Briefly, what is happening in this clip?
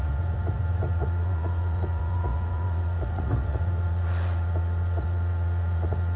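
Steady low electrical hum with a ladder of fainter steady tones above it, and a few faint soft ticks.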